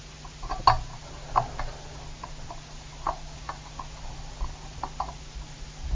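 Light, irregular plastic clicks and taps from a black plastic model bulkhead panel and a small precision screwdriver being handled, about a dozen in all, the sharpest a little over half a second in.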